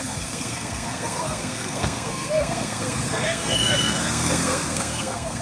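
Several voices talking and calling out at once over steady road-traffic noise, with vehicle engines running close by.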